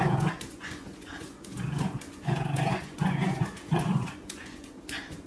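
A small dog spinning after its own tail on a tile floor, letting out five short vocal bursts, with claws ticking on the tiles throughout.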